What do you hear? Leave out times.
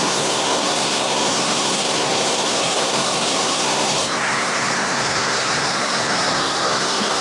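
Steady rush of Benton Falls, a waterfall and its creek, pouring over rock.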